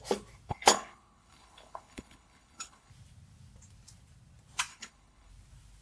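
A few sharp metal clinks and knocks from engine parts and tools being handled. The loudest comes about half a second in with a brief metallic ring, and quieter knocks follow now and then.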